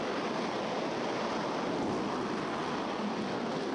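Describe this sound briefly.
Rocket engine firing on a static test stand: a steady, unbroken roar of noise with no change in level.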